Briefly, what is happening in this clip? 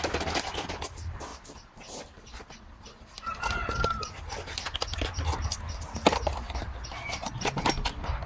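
Footsteps crunching on gravel and a wheeled cable-reel cart rattling and clunking as it is pushed and set down.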